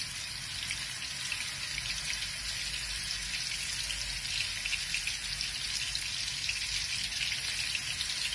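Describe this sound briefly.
Hot oil sizzling in a frying pan as round minced-meat galouti kababs are laid in and shallow-fried on a low flame. It is a steady hiss that grows louder and more crackly as more kababs go into the oil.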